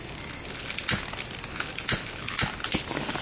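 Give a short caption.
Wind buffeting the microphone of a camera riding along a bike lane, growing louder as the ride picks up speed.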